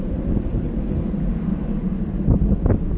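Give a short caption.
An Air Canada narrow-body twin-jet airliner landing.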